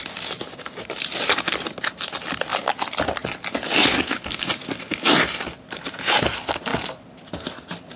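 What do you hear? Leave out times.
Hands tearing open a cardboard postal mailing box and crinkling the wrapping inside.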